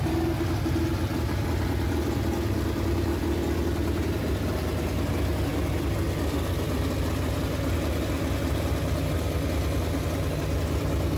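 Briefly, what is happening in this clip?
Freshly built Ford 351 Cleveland V8 with a four-barrel carburetor running steadily on an engine stand during its first break-in run.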